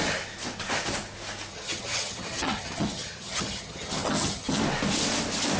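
Wrestling boots scuffing and stamping on a vinyl-covered mat as two wrestlers grapple, an irregular run of short scuffs and thumps.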